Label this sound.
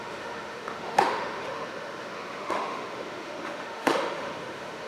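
tennis ball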